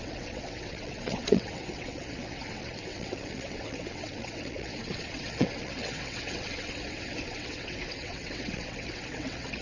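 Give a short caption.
Shallow stream water trickling and flowing steadily.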